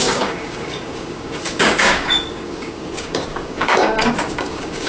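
Kitchen clatter: a few sharp knocks and clinks of a plastic cup and utensils being handled on a countertop, spaced about two seconds apart.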